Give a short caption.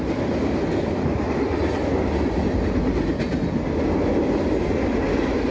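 Freight train boxcars and a covered hopper car rolling past close by: steel wheels on the rails make a steady, loud noise with repeated clicking over the rail joints.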